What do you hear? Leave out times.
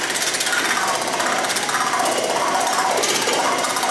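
P-Max Pullmax-style reciprocating power hammer running, its upper die rapidly and continuously pounding a sheet-metal panel as the panel is worked under it.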